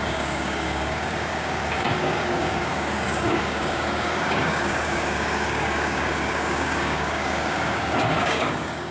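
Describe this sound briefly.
Komatsu PC120 excavator's diesel engine running steadily under working load as it digs, with a low hum and hydraulic strain.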